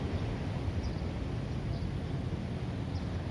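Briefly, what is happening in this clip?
Ocean surf breaking and washing over a rocky beach: a steady, even wash with a low rumble, and a few faint, short high chirps.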